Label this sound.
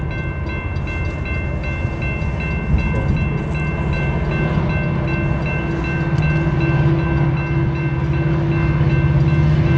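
freight train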